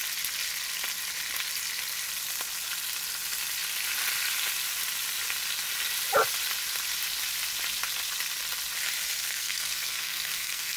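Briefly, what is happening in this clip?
Food sizzling as it fries: a steady hiss.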